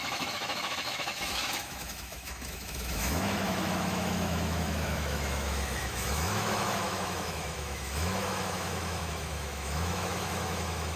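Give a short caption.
A 1957 Chevrolet's V8 engine starts.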